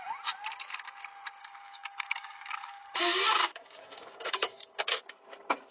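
A Ryobi cordless drill runs in one short burst about halfway through, followed by scattered light clicks and knocks of tools and metal being handled.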